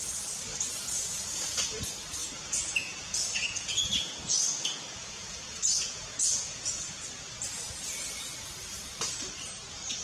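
Long-tailed macaques screaming in a run of short, shrill bursts, the loudest about five and a half seconds in. These are distress screams set off by a scuffle within the troop.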